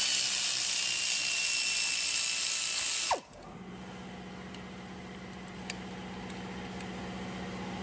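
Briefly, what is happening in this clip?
Power ratchet with a 12 mm socket running out intake manifold bolts. A few light clicks as the socket is fitted.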